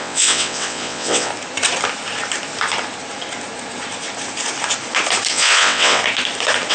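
Clear plastic parts bag crinkling and rustling as hands pick it up and handle it, in irregular bursts that grow busier in the second half. A single sharp click sounds about five and a half seconds in.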